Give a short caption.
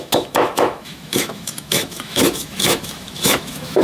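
Chinese cleaver chopping squash into thin shreds on a thick wooden chopping block.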